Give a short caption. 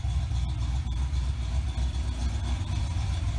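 A 1988 Mustang GT's 5.0 L small-block Ford V8 with a Trick Flow cam, idling steadily. The idle is set high while the new Holley Terminator X fuel injection is being tuned.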